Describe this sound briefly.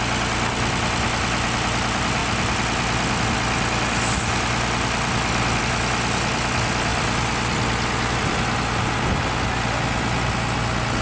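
The engine of a crawler-mounted winch rig running at a steady idle.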